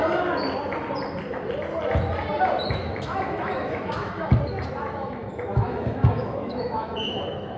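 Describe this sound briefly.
Volleyball rally in a gymnasium: the ball knocking off hands and the floor.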